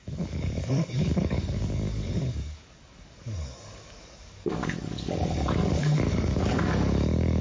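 A sleeping person snoring very loudly: two long, rough, rumbling snores, the second one louder and longer, starting a little over halfway through.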